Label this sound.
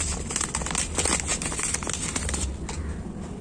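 seed packet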